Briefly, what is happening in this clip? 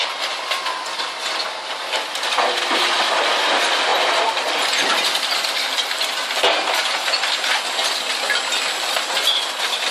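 Zato Blue Devil twin-shaft shear shredder tearing up scrap steel.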